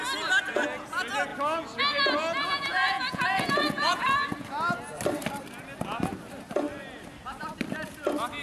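Players' voices calling and shouting across the field throughout, strongest in the first half, with scattered sharp knocks of foam-padded jugger weapons (pompfen) striking.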